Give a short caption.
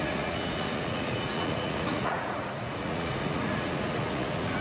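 Steady machinery noise on a factory floor.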